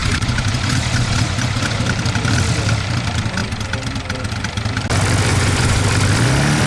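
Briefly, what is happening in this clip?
Valach 280 B4 four-cylinder petrol engine of a half-scale Piper Clipped Wing Cub model running steadily at low throttle as the plane taxis.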